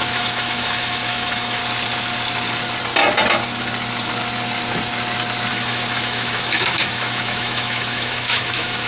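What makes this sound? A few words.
frying oil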